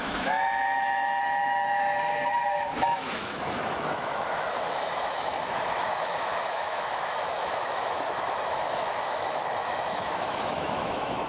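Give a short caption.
LNER A4 streamlined steam locomotive approaching at speed, growing louder.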